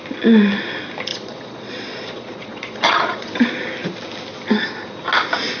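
King crab legs' shells cracked and snapped apart by hand, a sharp crack several times, with mouth sounds from eating in between.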